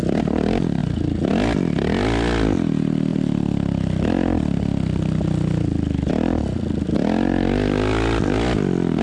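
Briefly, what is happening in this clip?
Yamaha Raptor 700R sport quad's single-cylinder engine, fitted with an aftermarket Monster exhaust, being ridden along a dirt trail. Its pitch rises and falls again and again as the throttle is worked.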